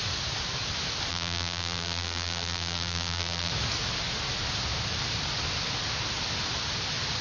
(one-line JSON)
{"title": "Borek, Wroclaw, Poland - Summer storm, gentle rain on Jaworowa 39", "date": "2013-08-09 20:44:00", "description": "Gerard Nerval, Chimery\nsonet ostatni : Złote wersy (Vers dorés)\nprzekład Anka Krzemińska [Anna Sileks]\nAch cóż! Wszystko jest wrażliwe!\nPitagoras\nCzłowieku ! Wolnomyślicielu ! - sądzisz, żeś jeden myślący\nW świecie tym, gdzie życie w każdej rzeczy lśniące :\nOd sił coś opanował twa wolność zależny\nLecz Wszechświat twoje znawstwa głucho sponiewierzy.\nSzanuj w bestii jej siłę działająca :\nW każdym kwiecie jest dusza w Naturze wschodząca ;\nW metalu jest ukryta miłości misteria :\nWszystko jest wrażliwe ! I mocy z bytu twego pełne !\nStrzeż się w ślepym murze szpiegującego wzroku :\nPrzy każdej materii słowo krąży boku ...\nNie wymuszaj jej służby obojętnym celom !\nCzęsto w mrocznym bycie Bóg ukryty mieszka ;\nI jak narodzone oko pokryte jest rzęsami\nW łupinie czysty duch wzrasta wzmocnionej kamieniami !\nVers dorés\nHomme ! libre penseur - te crois-tu seul pensant\nDans ce monde où la vie éclate en toute chose :\nDes forces que tu tiens ta liberté dispose", "latitude": "51.08", "longitude": "17.02", "altitude": "125", "timezone": "Europe/Warsaw"}